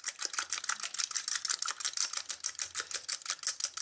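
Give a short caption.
Small metal coil whisk beating egg white in a ceramic bowl.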